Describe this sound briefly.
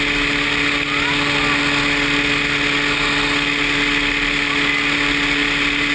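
An engine running steadily.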